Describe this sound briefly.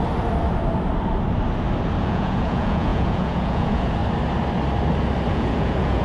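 Highway traffic on a bridge.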